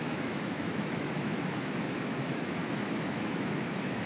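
Steady rushing background noise of the forest at night, even and unbroken, with a faint constant high-pitched tone above it.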